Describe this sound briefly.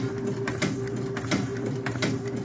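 Standard (Morgana) FRN6 friction feed rotary numbering machine running and feeding paper sheets. It gives a steady motor hum with a fast, even train of clicks.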